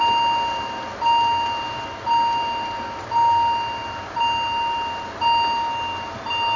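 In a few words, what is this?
level crossing bell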